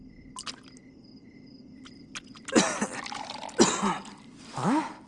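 Crickets chirping in short, evenly repeating pulses against a quiet night, with a few faint clicks. About halfway in, a character makes several short wordless groans and murmurs.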